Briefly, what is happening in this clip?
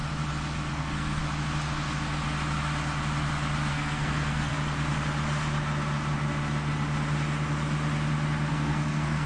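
Case IH Quadtrac tracked tractor's diesel engine running steadily under heavy load as it pulls a wide tillage implement through stubble.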